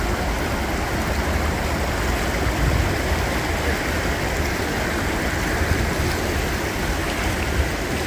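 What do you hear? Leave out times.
Floodwater of the swollen River Wye rushing past the stone piers of a bridge: a steady rush of fast-moving water.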